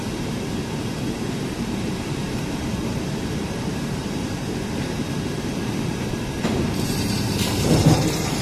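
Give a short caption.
Automatic beam welding machine running.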